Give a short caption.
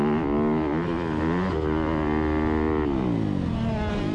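2018 Yamaha YZ250F's 250 cc four-stroke single-cylinder engine being ridden hard, heard from onboard: its pitch climbs and drops again and again as the throttle is opened and shut, with a few deep dips and quick climbs back up.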